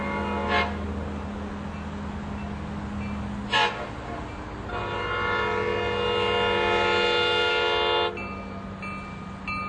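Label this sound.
train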